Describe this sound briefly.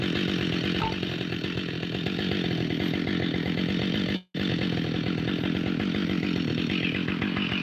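Chainsaw idling.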